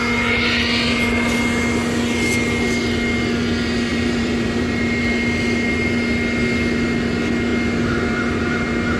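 Steady mechanical drone: a constant low hum with a fainter high whine above it.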